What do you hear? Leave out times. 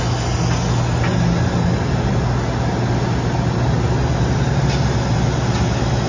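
Steady low electrical and motor hum of a powered-up Balestrini PICO CN round end tenoner and mortiser, with a few faint clicks.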